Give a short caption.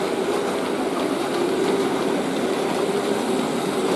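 Märklin BR 96 model steam locomotive running along the layout track with its freight wagons: a steady electric motor hum and the rattle of wheels rolling on the rails.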